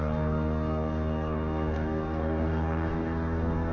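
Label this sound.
motorcycle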